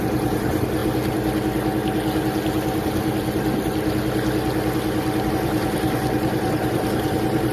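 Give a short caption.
Tour boat's engine running steadily, heard from on board as an even drone with no change in pitch.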